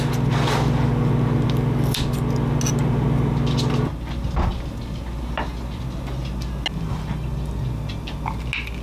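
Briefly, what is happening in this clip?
Kitchen utensils clinking and tapping in a string of sharp clicks: a spoon against a glass measuring cup, and metal tongs and kitchen scissors on a ceramic plate as steak is cut.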